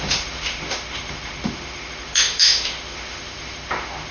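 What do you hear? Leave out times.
A dog's claws clicking and tapping on a hardwood floor as it trots about, in quick irregular ticks.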